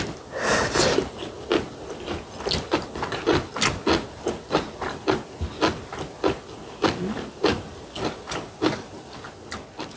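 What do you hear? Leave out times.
Close-miked eating sounds of two people at a meal of braised fish, rice and seaweed-stem side dish: chewing and biting, with chopsticks and spoons clicking against bowls in many short, irregular clicks.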